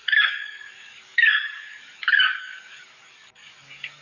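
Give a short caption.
Macaque calls played as a hunting lure, the call of a monkey summoning others of its troop.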